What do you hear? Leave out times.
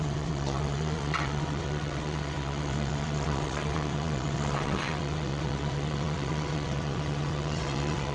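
Kubota SVL75-2 compact track loader's diesel engine running steadily with a low drone while the machine works. A few sharp knocks cut through it.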